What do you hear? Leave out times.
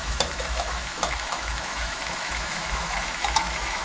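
Food frying in a pan: a steady sizzling hiss with a few sharp clicks.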